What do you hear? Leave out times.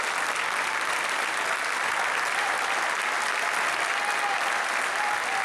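Audience applauding.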